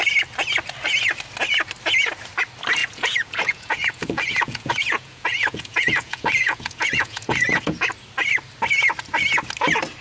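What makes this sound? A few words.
duck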